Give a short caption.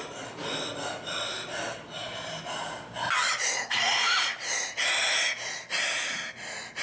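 A man breathing hard through clenched teeth, strained and gasping.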